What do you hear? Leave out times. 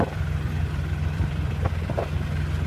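Quad bike's engine running at a steady, unchanging pace while riding along, with a deep, even drone.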